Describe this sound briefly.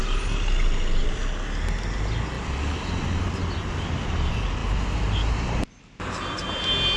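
Town street traffic: vehicle engines and road noise run throughout.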